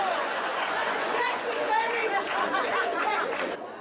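Comedy club audience reacting to a joke: many voices talking and laughing over each other, cutting off suddenly near the end.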